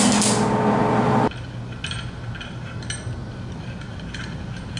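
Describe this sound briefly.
Electric arc welding on the steel frame rail.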